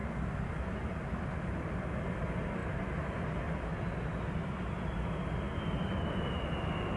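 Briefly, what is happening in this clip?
Boeing 747 jet engines: a steady low rumble with a high turbine whine that slowly falls in pitch as the jet passes.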